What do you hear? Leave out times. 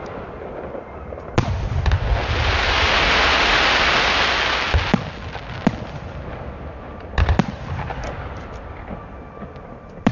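Aerial fireworks display: shells bursting with sharp bangs, some single and some in rapid clusters.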